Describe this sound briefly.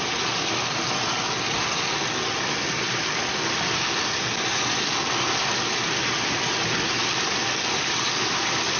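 Chicken masala sizzling steadily in a nonstick pot over a gas flame while a slotted spatula stirs it, with the chicken almost done.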